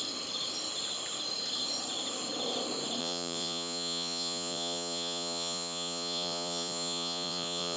Outside the entrance of Wan Tsai South Campsite at midnight, Wan Tsai Nature Trail, Sai Kung, Hong Kong - Outside the entrance of Wan Tsai South Campsite at midnight
Located outside the entrance of the campsite on Wan Tsai Peninsula in the Sai Kung West Country Park (Wan Tsai Extension), next to the Long Harbour (Tai Tan Hoi). You can hear the birds and bugs at 04:30 a.m. and a plane flying above.
位於西頁西郊野公園灣仔擴建部分內的灣仔半島的灣仔南營地正門外，鄰近大灘海。你可以聽到深夜四時半的蟲嗚鳥響，和夜行的飛機越過的聲音。
#Night, #Cricket, #Bird, #Plane